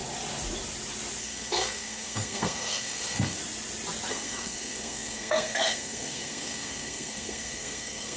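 Dishes and utensils clinking and knocking at a kitchen sink: a few scattered clatters, with the two loudest close together about five and a half seconds in, over a steady background hiss.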